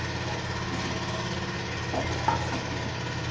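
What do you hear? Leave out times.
Steel ladle stirring gravy in a stainless steel pan, with a few light clinks of the ladle against the pan.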